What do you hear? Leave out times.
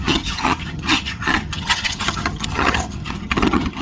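Hard clear ice being chewed.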